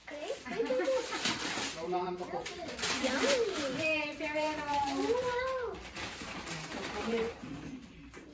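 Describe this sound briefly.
Voices talking, among them a child's high voice, in a small room, with some rustling of gift-wrap paper.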